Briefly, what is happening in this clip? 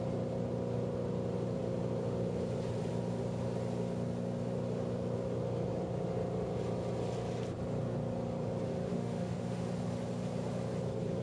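Ski boat's engine running steadily at towing speed, with water rushing along the hull.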